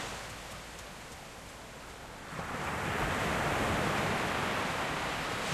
mar llafranc mid perspective